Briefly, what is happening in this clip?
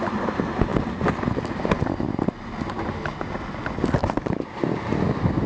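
Strong wind buffeting the microphone over the rush of water past the hull of a fast-sailing trimaran, a loud, steady roar with small knocks running through it.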